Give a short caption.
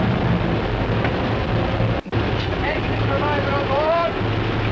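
Steady engine drone under a hiss on an old film soundtrack.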